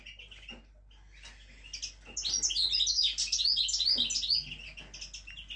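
Several small caged finches chirping and twittering in quick, overlapping high calls, loudest from about two seconds in to about four and a half seconds.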